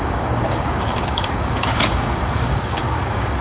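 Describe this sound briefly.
A cardboard gift box being handled and its top flap opened.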